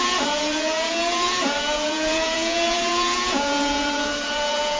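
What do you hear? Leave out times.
Mercedes-Benz 2014 Formula One 1.6-litre turbocharged V6 accelerating under load, its pitch rising through each gear.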